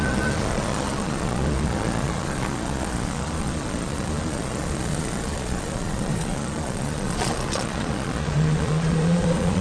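Steady city street traffic: car engines and tyre noise passing close by. Near the end one vehicle's engine rises in pitch as it pulls away, and two sharp clicks come shortly before.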